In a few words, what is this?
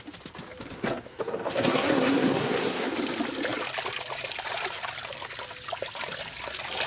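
running water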